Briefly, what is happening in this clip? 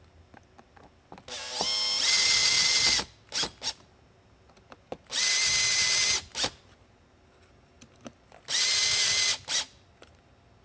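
Cordless drill/driver driving four screws into the back of a plastic lighthead housing.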